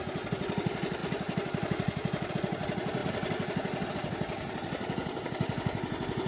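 1969 Cub Cadet Model 72 garden tractor's 7 hp single-cylinder Kohler engine idling with a steady, even firing beat.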